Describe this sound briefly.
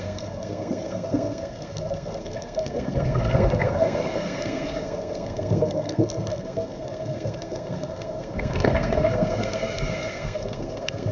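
Underwater sound of a scuba diver breathing through a regulator.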